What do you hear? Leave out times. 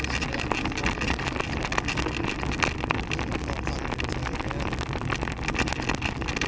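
Steady rumble of a handcycle rolling along an asphalt road, with wind buffeting the microphone and constant small rattles and clicks from the moving frame.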